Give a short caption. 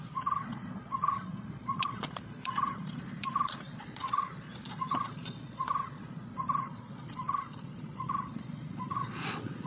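Steady outdoor chorus of crickets and other insects, with a pulsed trill that comes and goes.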